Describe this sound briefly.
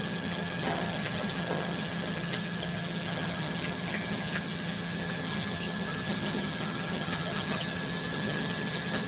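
Sciaky resistance seam welder running along a stainless steel sink rim.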